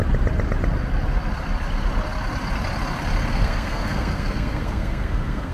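Heavy multi-axle truck driving slowly past, its diesel engine giving a steady low rumble, with a faint high whine in the middle.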